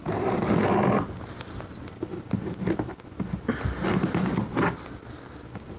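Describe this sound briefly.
A cardboard box being handled and opened.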